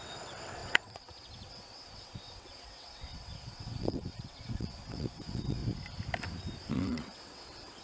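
Crickets trilling steadily in the grass, under the low, irregular thuds of someone walking on a dirt track. A sharp click comes about half a second in.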